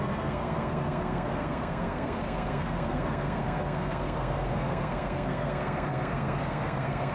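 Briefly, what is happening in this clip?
Double-decker coach idling at a bus bay: a steady engine drone with a constant hum, and a few brief sharp high sounds along the way.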